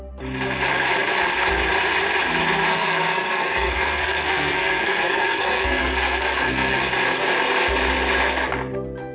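Electric mixer grinder (mixie) with a steel jar running steadily as it grinds a pear and green-tomato puree with cashews and pumpkin seeds. It starts about half a second in and stops near the end.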